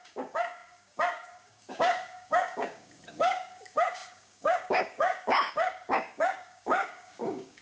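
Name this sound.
dog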